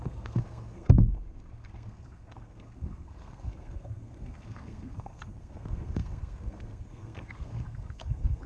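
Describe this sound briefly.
Kayak paddling on a creek: the paddle dipping and water splashing and dripping in a loose irregular rhythm, over a low rumble.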